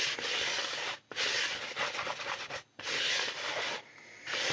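Gloved hands mixing and rubbing damp bath bomb powder in a bowl: a gritty rubbing hiss in stretches of about a second with brief pauses between them.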